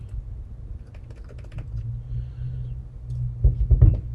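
A plastic measuring spoon scooping chili powder from a small spice jar, with faint scrapes and clicks, then a few louder taps about three and a half seconds in as the spoon is knocked against the plastic mixing bowl. A steady low hum lies under it.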